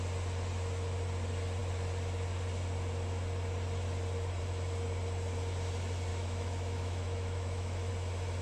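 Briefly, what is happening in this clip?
Diesel locomotive of a VIA Rail F40PH idling at a standstill.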